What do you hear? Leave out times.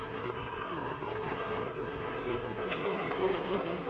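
Volvo FH13 540 8x4 plow truck's 13-litre straight-six diesel running as the truck approaches and passes, with the rush of the front plow blade pushing snow.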